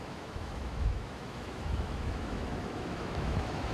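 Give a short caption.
Storm wind buffeting the microphone over rushing floodwater.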